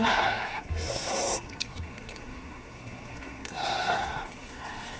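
A woman breathing out in sharp, breathy puffs and sniffing while eating spicy chicken feet, with a few small wet mouth clicks in between and another breathy sound about four seconds in as she bites.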